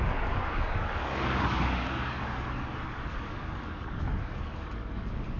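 A motor vehicle passing along the road. Its noise swells to a peak about a second in and then fades, over a steady low rumble.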